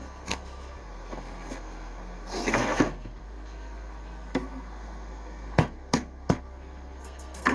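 Hand tools being picked up and set down: a handful of separate sharp knocks and clicks, with a short rustling scrape about two and a half seconds in, over a steady low hum.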